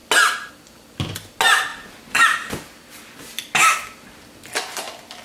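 A man coughing repeatedly, about seven short coughs spread over five seconds.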